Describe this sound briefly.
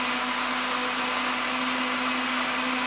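Countertop electric blender running steadily, puréeing strawberries into a thick red liquid, with a constant motor hum under the whirr of the blades.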